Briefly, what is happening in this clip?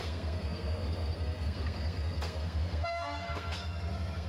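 CFR Class 65 'Jimmy' diesel-electric locomotive, an LDE2100 re-engined by General Motors, shunting passenger coaches with a steady deep engine rumble. High wheel squeal wavers up and down throughout, with frequent clicks of wheels over rail joints.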